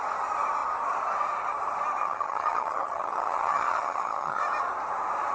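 A large flock of laying hens clucking and calling together in a steady, unbroken din.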